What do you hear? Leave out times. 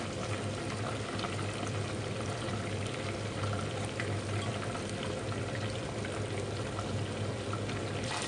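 Chicken pieces deep-frying in hot oil in a stainless steel pot: a steady bubbling sizzle with fine crackles over a low hum.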